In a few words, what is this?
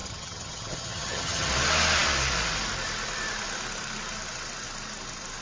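car engine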